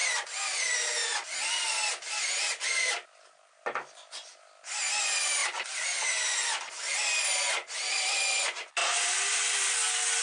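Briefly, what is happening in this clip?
Metal bar clamps slid and tightened on a wooden drawer box: two runs of short, repeated scraping strokes.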